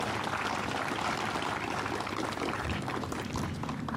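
Light applause from a small crowd: a faint, steady clatter of many hand claps that eases slightly near the end.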